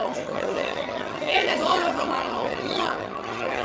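Race crowd in the grandstands calling out and chattering, many voices overlapping, as the horses run.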